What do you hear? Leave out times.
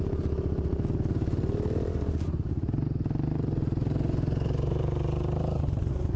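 Dirt bike engine running hard as the bike is ridden over a rough dirt track, its pitch rising and falling with the throttle.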